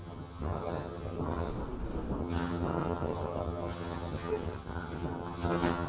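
Boxers' feet thudding and shuffling irregularly on the ring canvas, with gloves landing during an exchange, under the low voices of spectators in the gym hall.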